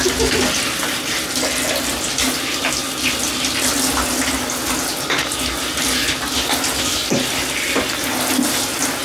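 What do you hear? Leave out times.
Handheld shower head spraying water steadily over a cat and onto a plastic shower tray, rinsing off shampoo.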